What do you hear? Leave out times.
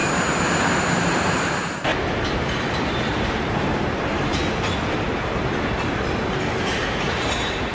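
Steady rumble and hiss of truck assembly-line machinery and conveyors, with faint scattered clanks.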